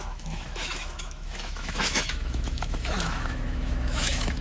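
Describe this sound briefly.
Handling and movement noise from a handheld camera as a person crawls through a cramped space.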